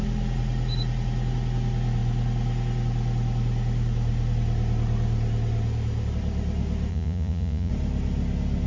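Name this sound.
car engine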